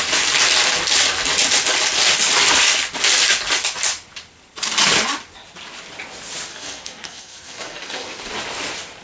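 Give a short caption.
Crinkling and rustling of sheets being crumpled and bundled up by hand off the floor.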